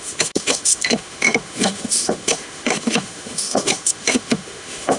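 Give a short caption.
Metal hand tools clinking and knocking on a car-wash pressure-washer pump as its head is unbolted with a spanner.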